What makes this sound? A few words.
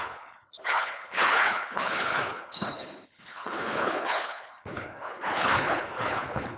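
scraping tool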